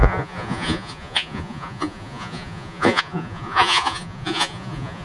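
Machete blade chopping into a green coconut's husk: a sharp chop about two and a half seconds in, with lighter knocks and a short scrape of shaved husk around it.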